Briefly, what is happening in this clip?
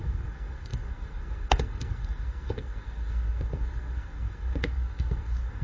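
Computer keyboard keys tapped one at a time as a short line of text is typed: slow, irregular clicks over a faint low hum.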